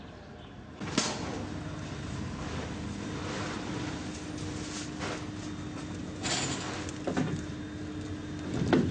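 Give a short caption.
Steady street background noise.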